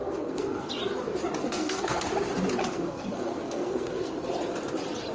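Domestic pigeons cooing in a loft, with a few faint clicks.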